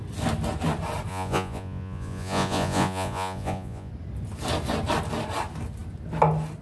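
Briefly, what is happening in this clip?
Kitchen knife slicing raw pig lung on a wooden cutting board: the blade draws through the spongy lung and strikes the board, stroke after stroke at an uneven pace.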